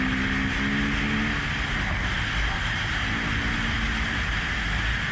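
Dirt-bike engine running at a steady pitch while riding along at speed, half buried under loud wind rush on the camera microphone.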